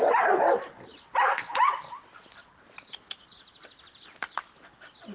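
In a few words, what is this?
dog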